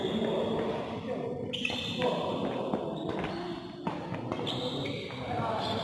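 Badminton rally: rackets strike the shuttlecock sharply a few times, with footsteps on the court, in an echoing hall. People's voices carry on underneath.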